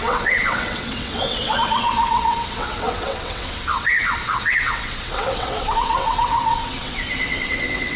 Lane 水上, 桃米里, Puli Township - Birdsong
Birdsong, Dogs barking, Early morning, Faced with bamboo and woods